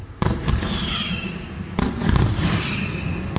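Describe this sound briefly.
Daytime fireworks display: aerial shells burst in a rapid barrage of loud bangs and crackling reports over a continuous rumble.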